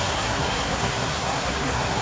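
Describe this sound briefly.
Steady background noise with a low rumble and a faint, thin high-pitched tone above it; no distinct calls or knocks.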